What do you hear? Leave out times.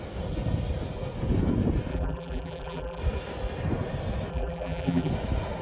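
Funke Geysir Kaliber C firework fountain burning with a continuous rushing, heavily buffeted by wind on the microphone.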